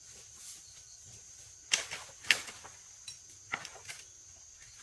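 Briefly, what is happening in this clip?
Outdoor ambience: a steady high-pitched insect drone.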